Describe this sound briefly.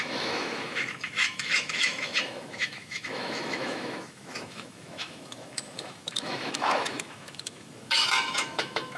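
Irregular metallic clinks, taps and rattles of a two-into-one exhaust head pipe and its flange hardware being worked into position on a Harley-Davidson Dyna's exhaust ports, with sharp clicks, a few louder knocks and brief ringing of metal.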